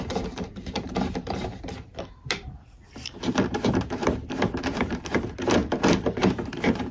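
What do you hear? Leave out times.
Screwdriver backing out Phillips head screws from the scooter's front panel, a rapid run of small clicks.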